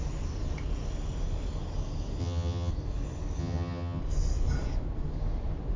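Aerosol can of fogging oil spraying onto a piston and connecting rod in separate squirts: a hiss that stops about half a second in, a longer one of about three seconds, and a short burst about four seconds in.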